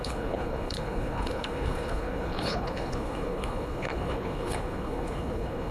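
A child biting and chewing meat off a chicken wing, with irregular wet smacks and clicks of the mouth, over a steady faint hum.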